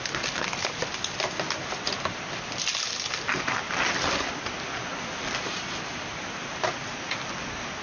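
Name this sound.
aluminium foil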